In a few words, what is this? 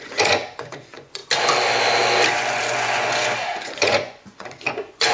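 bottle labeler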